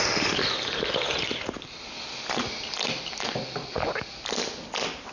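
Aged sheng puerh tea being sipped with a slurp over the first two seconds, then a series of about six short, sharp mouth clicks and smacks as it is tasted.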